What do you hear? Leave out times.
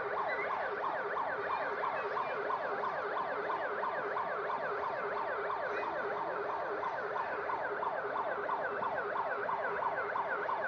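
School seismic alarm siren sounding without a break, a fast, repeating warble, warning that an earthquake is under way.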